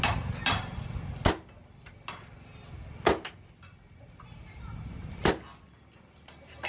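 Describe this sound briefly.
Hand hammer striking a hot bearing-steel knife blade on a steel post anvil, each blow a sharp ringing clang.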